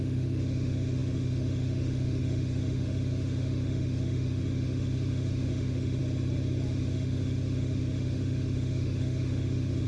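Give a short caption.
Tige wakesurf boat's inboard engine running steadily at a constant wakesurf cruising speed of about 10 mph, pulling a surfer while loaded with ballast. It is a loud, even drone with no change in pitch.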